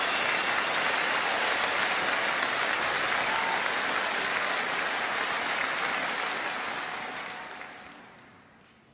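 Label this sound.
applause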